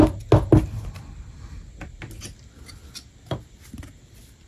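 Trading cards in clear plastic sleeves being handled and tapped together: four quick sharp taps in the first second, then a few faint clicks.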